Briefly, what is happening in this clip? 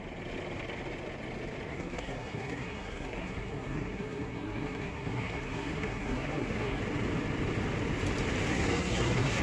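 Automatic car wash heard from inside the car: rotating brushes scrubbing over the windscreen and water spraying on the glass, a steady rumbling wash.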